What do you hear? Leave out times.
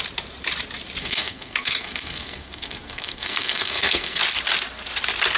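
Dry sticks and twigs snapping and crackling as they are broken by hand and piled up as kindling, in an irregular run of sharp cracks with a few loud single snaps.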